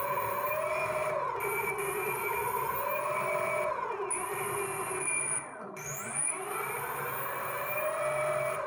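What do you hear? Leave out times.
Electric longboard's brushless motor, driven by a VESC speed controller, spinning up and slowing down. Its electric whine rises and falls in pitch several times, with a high whistle sweeping upward each time it speeds up.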